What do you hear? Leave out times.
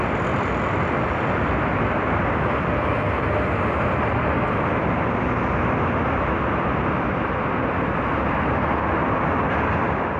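Steady city road-traffic noise from buses and cars, an even rumble with no single event standing out.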